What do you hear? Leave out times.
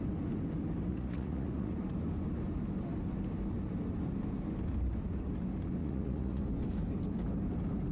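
Cabin noise in an Airbus A320 on its landing roll: a steady, loud low rumble of the engines and the wheels on the runway as the aircraft slows.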